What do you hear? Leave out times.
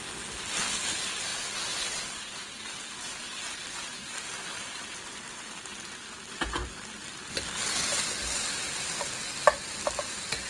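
Cubed tofu sizzling and frying in hot oil in a wok while it is stirred with a wooden spatula.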